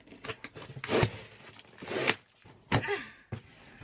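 A cardboard shipping box being torn open by hand: three loud rips about a second apart, with smaller clicks and rustles of cardboard between them.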